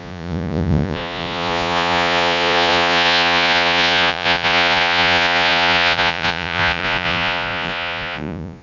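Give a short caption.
InterCity 125 high-speed train (Class 43 power cars) passing at speed.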